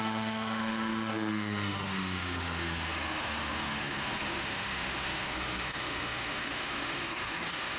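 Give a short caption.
Pratt & Whitney Canada PT6A-28 turboprop running on the ground with its cowlings off, turning its propeller: a steady high turbine whine over the propeller's beat.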